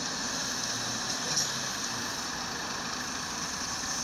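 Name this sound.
ambient noise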